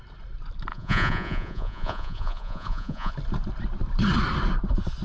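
Water splashing and sloshing at the stern of a small boat as a diver comes aboard, with many short knocks against the hull and a louder splash about four seconds in.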